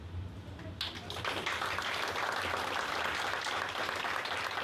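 Audience applauding, starting suddenly about a second in: many hands clapping in a dense patter.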